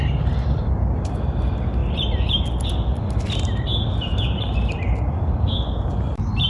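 Birds chirping: a quick series of short, high chirps, clustered between about two and five seconds in, over a steady low background rumble.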